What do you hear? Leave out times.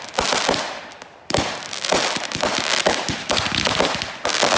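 Backyard consumer fireworks going off.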